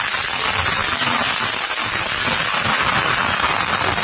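Handheld electric fly-swatter racket crackling without a break as it is swept through a swarm of tiny insects on a window, zapping many at once.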